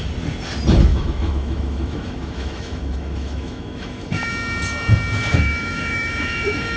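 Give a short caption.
Inside a double-decker bus at a standstill: a low engine rumble with knocks and rattles from the body.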